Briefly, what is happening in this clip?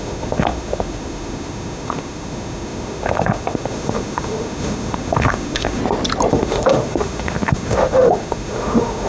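Close-miked eating sounds of drinkable konjac jelly: scattered wet mouth clicks.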